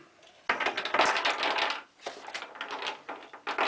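Small painted puzzle cubes tipped out of their box, clattering onto a wooden desk in a dense rattle for about a second and a half, followed by lighter scattered clicks as the cubes are handled and gathered.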